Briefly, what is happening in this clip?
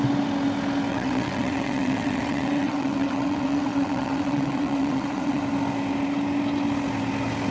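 Diesel engine of a Caterpillar backhoe loader running at a steady speed, holding one steady pitch.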